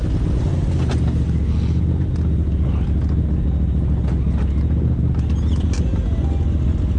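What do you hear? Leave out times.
Polaris RZR Turbo side-by-side engine, heard from the cab while being driven, its revs rising and falling again and again with the throttle.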